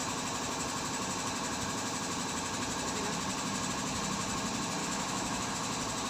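A steady mechanical drone from a running engine or motor, holding at an even level with no distinct knocks or strikes.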